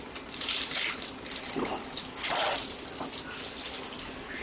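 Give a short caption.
Rustling and scraping of a paper food bag and a utensil during cooking prep.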